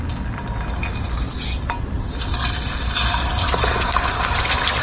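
Hot oil sizzling as a whole seasoned snapper is lowered into the pan, the crackling and popping growing denser and louder from about halfway through.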